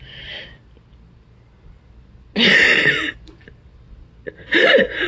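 A person's nonverbal snorting vocal sounds: a faint breath near the start, then two short, loud snorting bursts, one about two seconds in and one near the end.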